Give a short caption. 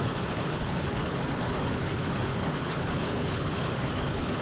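Cat 140M3 motor grader's toothed blade scraping and breaking ice on a road surface as the machine drives, a steady, loud grinding rumble mixed with the grader running.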